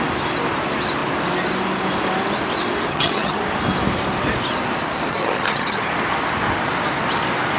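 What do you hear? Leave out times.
Outdoor ambience.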